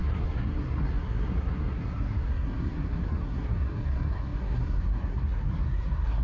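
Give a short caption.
Steady city road traffic noise, a continuous low rumble with no single vehicle standing out.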